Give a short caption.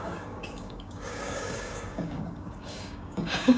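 Close-up eating sounds: chewing and audible breaths, with a few sharp clicks and knocks of plates and utensils.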